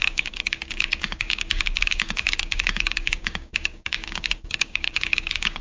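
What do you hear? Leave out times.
Steady fast typing on a 60% aluminium mechanical keyboard (Bakeneko60 with EVA foam) fitted with stock, unlubed Kinetic Labs Husky long-pole linear switches: a continuous stream of keystroke clacks.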